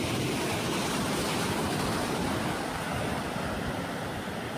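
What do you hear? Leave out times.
Small sea waves breaking and washing up a sandy beach in a steady wash that swells and eases as each wave comes in.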